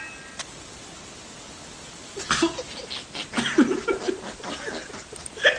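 A man laughing in short, uneven bursts, starting after a quiet couple of seconds.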